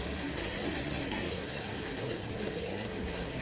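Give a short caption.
Freight train of covered hopper cars rolling past at close range: steady, loud noise of steel wheels running on the rails.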